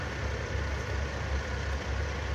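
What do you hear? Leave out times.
Heavy trucks rolling by with a steady low engine rumble, their horns sounding several times.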